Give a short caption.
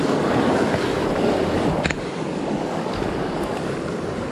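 Sea surf washing over shoreline rocks, swelling and easing, with wind buffeting the microphone. A few faint sharp ticks sound over it.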